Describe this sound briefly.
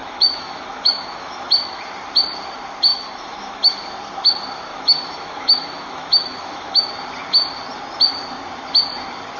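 Spotted Sandpiper giving a long, steady series of alarm calls.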